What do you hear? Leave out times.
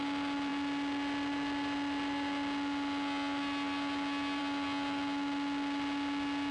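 HobbyKing Bixler's 2200kv brushless electric motor and pusher propeller running at steady throttle in flight: a loud whine holding one nearly constant pitch, picked up close by the wing-mounted camera.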